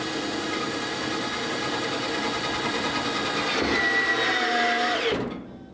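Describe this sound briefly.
12-volt cordless drill driving a mounting screw.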